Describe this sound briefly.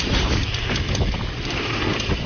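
Mountain bike riding fast down a dirt trail, heard on the bike-mounted action camera: wind buffeting the microphone over tyre rumble on the dirt, with a few sharp knocks from bumps.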